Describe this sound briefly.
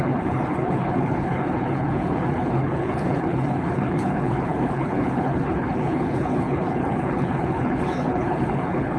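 Steady airliner cabin noise in flight: engine and airflow noise heard from inside the passenger cabin, an even rushing with a low hum underneath.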